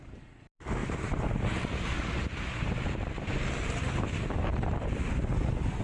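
Wind buffeting the microphone: a loud, steady rough rumble that starts abruptly about half a second in after a brief dropout.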